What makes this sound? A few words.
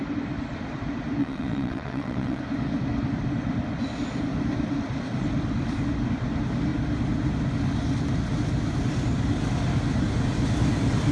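freight train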